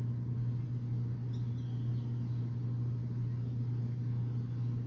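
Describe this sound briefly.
A steady low hum that does not change, with faint, short, high bird calls a few times over it.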